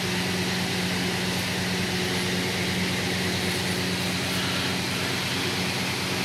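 A steady low hum over an even hiss, unchanging.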